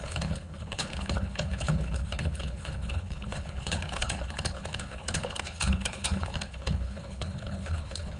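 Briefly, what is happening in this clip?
A wire whisk beating cake batter by hand in a glass bowl, with a quick, irregular patter of small clicks as the wires tap and scrape the glass.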